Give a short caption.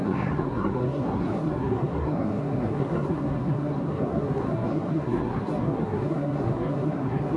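Steady cabin noise of a Boeing 737-800 in flight: an even, low rumble of engines and airflow around the fuselage.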